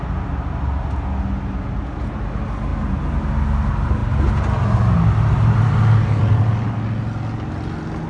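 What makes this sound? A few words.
vehicle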